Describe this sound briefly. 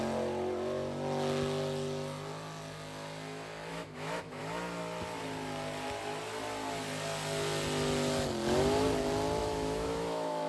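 Burnout car's engine held at high revs with its tyres spinning in a burnout, the pitch wavering.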